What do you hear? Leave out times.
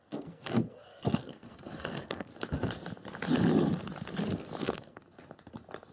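Handling noise from a handheld camera being moved: scattered clicks and knocks.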